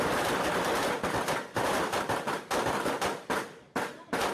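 Several M4 carbines firing from a covered firing line: shots from many shooters overlap into a continuous echoing clatter, then thin out to separate single shots about two seconds in.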